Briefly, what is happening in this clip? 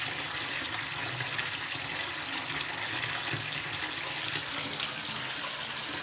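Bathtub faucet running, water pouring from the spout into a full tub with a steady rushing splash.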